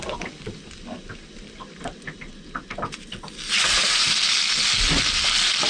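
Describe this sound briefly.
Skin-on sea bream fillets sizzling in hot oil in a frying pan, a dense steady crackle.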